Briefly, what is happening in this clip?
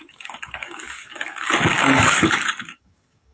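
Crackling, rustling handling noise.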